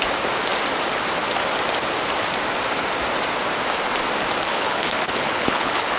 Červená, Kašperské Hory, Czechia - Sumava snow falling from trees
Recording in Cervena in the Sumava National Park, Czech Republic. A winter's morning, snow slowly melting and falling from trees next to a small stream.
16 January 2019, 09:10